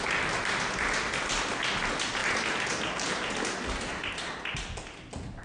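Audience applauding, the clapping thinning and dying away over the last couple of seconds.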